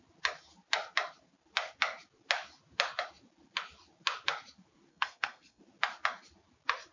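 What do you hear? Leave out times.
Stylus tapping and clicking on an interactive smart-board screen while lines and letters are drawn.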